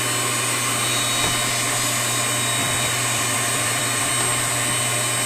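Brushed DC motor running steadily at full speed on 24 V, a constant hum with a thin high whine. The MOSFET is fully on, so the full load current flows through the motor.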